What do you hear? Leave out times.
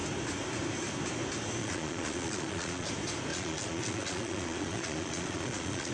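An oil-paint brush tapping and stroking on a stretched canvas, a run of many quick, light ticks, over a steady low room hum.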